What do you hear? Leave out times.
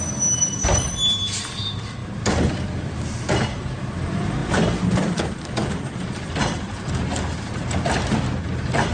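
Front-load garbage truck with a Curotto Can cart tipper: the diesel engine runs steadily while the can and arm clank and bang over and over as carts are grabbed and emptied, and the engine revs up now and then.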